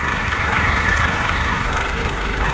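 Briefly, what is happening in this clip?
Steady road-traffic and engine rumble.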